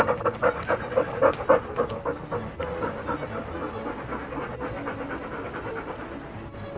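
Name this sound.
dog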